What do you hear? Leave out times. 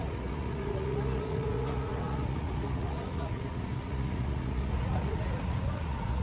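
Busy street ambience.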